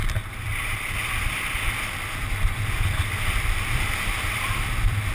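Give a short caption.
Downhill mountain bike riding fast over a rough dirt trail, heard from a camera on the bike or rider: steady wind buffeting on the microphone with the rumble and rattle of the bike over bumps.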